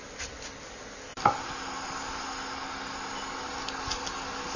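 Steady high-pitched background hiss with a low hum, cut off abruptly by an edit about a second in. A few faint clicks follow from a wooden rolling pin rolling dough on a kitchen counter.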